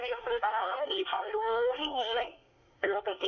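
Speech only: a woman talking in Spanish, with a short pause about two and a half seconds in. Her voice is thin and cut off in the treble, like a telephone line.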